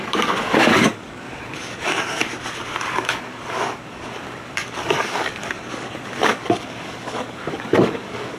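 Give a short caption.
Packaging crinkling and rustling while a boxed cooking pot is unwrapped, with scattered sharp clicks and knocks throughout.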